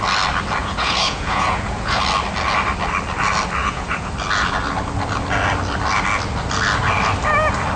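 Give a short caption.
A flock of waterbirds calling over one another in a dense run of short, rapid calls.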